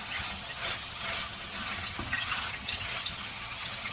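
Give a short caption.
Diced vegetables and tomato paste sizzling in an enamel pot as a splash of broth hits the hot pan, with a wooden spoon scraping and stirring through them.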